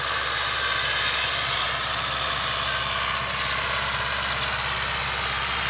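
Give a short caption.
Euro Ford 5880 tractor's diesel engine running steadily under load as it pulls a fully opened disc harrow through tilled soil.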